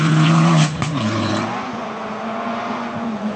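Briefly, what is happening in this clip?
Rally cars racing past one after another at full throttle. The engines rev up and down through quick gear changes and lift-offs, and the pitch climbs as each car approaches and falls away as it passes.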